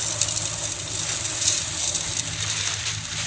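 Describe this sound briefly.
Water from a hose gushing into an aluminium pot of rice as the rice is rinsed by hand.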